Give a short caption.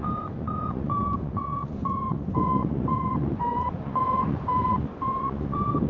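Paraglider variometer beeping over wind rushing on the microphone.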